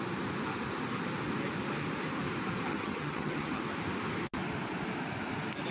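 Steady rush of a fast river pouring over rocky rapids below a waterfall, broken by a very brief gap about four and a half seconds in.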